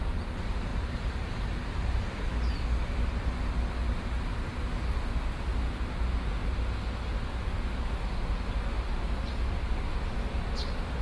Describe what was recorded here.
Train traveling through, Sony PCM D50 + Soundman OKM II